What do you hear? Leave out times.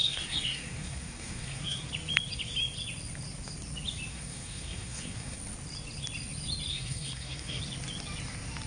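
Outdoor ambience with short runs of rapid high chirping calls repeated over a steady high-pitched whine and a low rumble, with a few faint clicks.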